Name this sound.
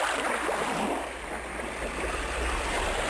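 ocean waves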